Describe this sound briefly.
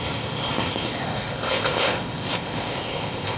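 Scattered light clicks and taps of a utensil against a glass of cake batter.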